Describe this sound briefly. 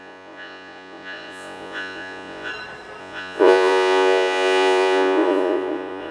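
Horn of Amtrak EMD F59PHI locomotive 456, running light, sounding as it passes through a station.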